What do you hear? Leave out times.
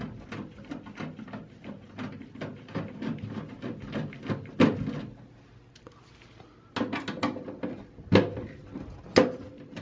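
Screwdriver backing screws out of a motherboard in a steel server chassis. Three long stretches of rapid clicking and scraping, with short pauses between.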